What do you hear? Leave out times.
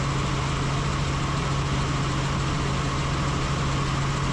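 Helicopter engine and rotors running steadily: a loud, constant drone with a strong low hum that does not change.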